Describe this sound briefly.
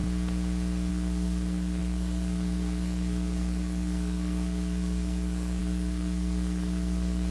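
Steady electrical mains hum, a low buzz with several overtones and no other sound.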